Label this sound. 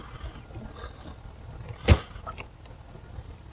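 drill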